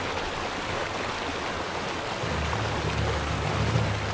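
Small waterfall and stream rushing steadily into a pool. A faint low hum comes in about halfway through.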